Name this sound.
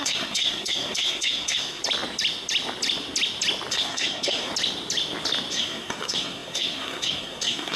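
chirping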